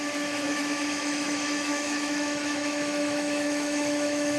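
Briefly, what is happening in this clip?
Two Trees TTC450 CNC router spindle running steadily while its bit carves into plywood: a steady motor whine over a hissy cutting noise.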